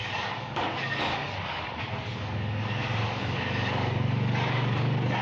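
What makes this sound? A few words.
engine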